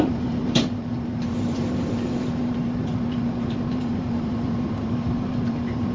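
Steady low mechanical hum with room noise, broken about half a second in by two short, sharp clicks, the second louder.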